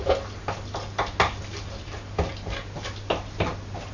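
A utensil stirring a thick batter in a stainless steel mixing bowl, knocking and scraping against the metal in irregular light clicks and ticks.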